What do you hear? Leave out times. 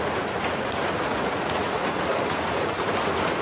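Steady rain falling, an even hiss scattered with the ticks of single drops.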